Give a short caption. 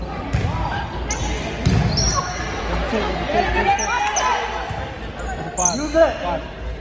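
Volleyballs being struck during play on a hardwood gym court, with players and spectators calling out and talking, all echoing around the hall.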